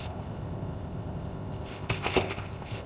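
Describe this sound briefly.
A spade scraping into and tossing wet, muddy dirt, in a few short, sharp scrapes.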